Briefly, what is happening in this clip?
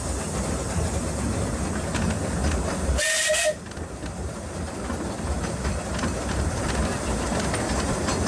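Narrow-gauge steam locomotive Otter.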